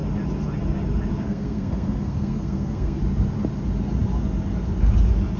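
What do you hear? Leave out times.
Airliner cabin noise on arrival.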